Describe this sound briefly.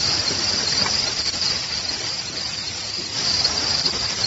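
Crickets and other insects chirring: a steady high trill.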